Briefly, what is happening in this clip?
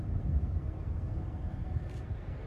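Boeing 747-400's four jet engines on final approach, growing steadily louder as the airliner nears.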